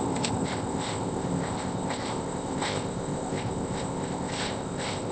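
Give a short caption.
A steady mechanical drone with a low hum throughout.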